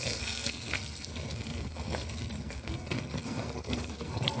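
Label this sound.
frying food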